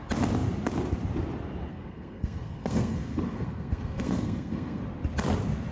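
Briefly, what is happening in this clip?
Fireworks display.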